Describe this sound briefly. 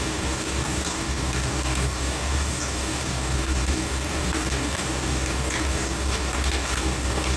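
A spoon or spatula stirring food frying in a pan: sharp taps and scrapes of the utensil against the pan over a steady sizzle.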